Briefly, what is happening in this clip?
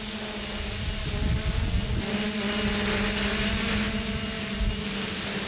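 Motors and propellers of a large 12S X-class FPV quadcopter, weighed down by a heavy cinema camera, buzzing in flight with a steady pitched hum.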